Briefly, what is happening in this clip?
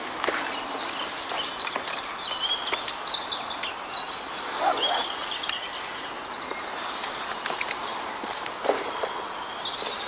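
Tent-pole sections clicking and knocking as the hoops of a canvas swag tent are fitted together and handled, with some rustling of the canvas. Birds chirp intermittently in the background.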